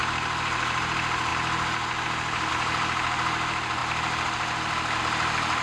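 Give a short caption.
Fordson Dexta tractor engine running steadily as it pulls a plough through the field.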